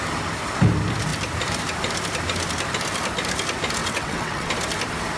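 Automatic metal button riveting machine running, its press clicking rapidly in quick runs as it sets metal buttons along a fabric strip, over a steady motor and workshop drone. A single low thump sounds about half a second in.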